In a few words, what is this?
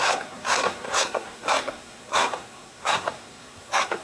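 ratchet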